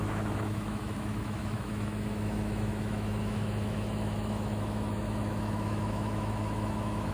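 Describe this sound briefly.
Cessna 182's piston engine and propeller droning steadily in cruise flight, heard from inside the cabin.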